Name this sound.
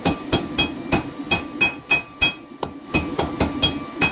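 forging hammer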